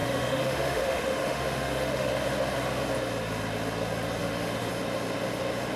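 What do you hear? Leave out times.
A small truck's engine running steadily under load as the truck works through deep mud, its pitch shifting slightly a few times.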